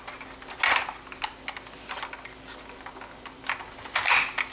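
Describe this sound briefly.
Hard plastic toy parts being handled and fitted together: scattered light clicks and taps.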